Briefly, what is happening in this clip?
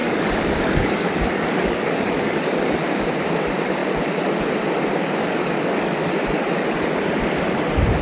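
Small moorland stream running fast over rock ledges and shallow cascades: a steady, even rush of water.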